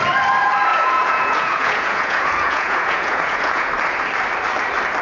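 Audience applauding in a theatre, with a few voices calling out over the clapping in the first two seconds; the applause slowly dies down toward the end.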